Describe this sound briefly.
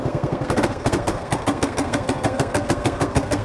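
Performance-built Predator 224cc single-cylinder minibike engine idling with a fast, even putter.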